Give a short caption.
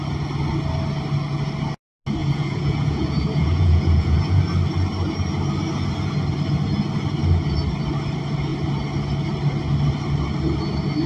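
A Cummins Westport L9N natural-gas engine in an ElDorado National Axess BRT city bus, heard running steadily from inside the passenger cabin as a low drone.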